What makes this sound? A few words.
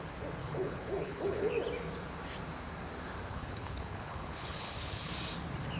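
barred owl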